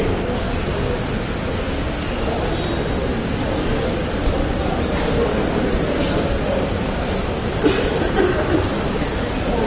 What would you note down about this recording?
a cricket got inside one of the airport halls. passengers waiting for their luggage.